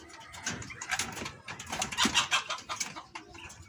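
Pekin bantam chickens clucking and calling, in a string of short sounds that is busiest in the middle.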